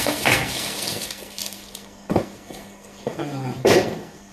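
Plastic bags and bubble wrap rustling and crinkling, then three sharp knocks as metal and plastic microphone-kit parts are put down on a wooden table. The loudest knock comes about three and a half seconds in.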